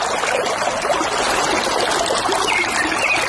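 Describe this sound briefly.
Water trickling and pouring steadily from a bamboo fountain spout.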